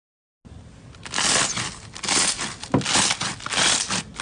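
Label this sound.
slime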